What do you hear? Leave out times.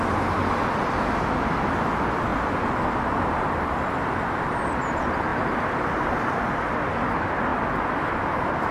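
Steady city road traffic: an even rush of tyres and engines that slowly eases off.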